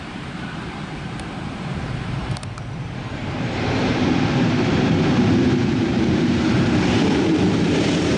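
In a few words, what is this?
jet engine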